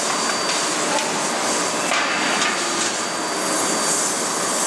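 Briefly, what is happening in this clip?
Hydraulic die forging hammer striking hot steel connecting-rod blanks in its dies: a dozen or more sharp, irregularly spaced blows over steady machine noise.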